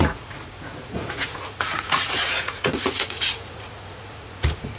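Handling of a clear acrylic stamp block and a cardstock box on a craft mat. It starts with a couple of light clicks, then a stretch of paper rustling with small ticks. Near the end comes a single dull thump as the block is pressed down onto the card.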